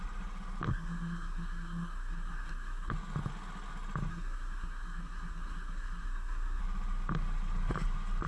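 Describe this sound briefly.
Go-kart engines heard from on board: a steady low idle on the starting grid with a few sharp clicks and knocks.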